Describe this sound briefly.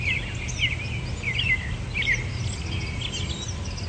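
Songbirds chirping and calling in many short, quick notes over a low steady rumble.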